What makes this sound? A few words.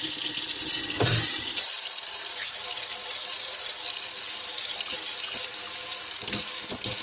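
water tap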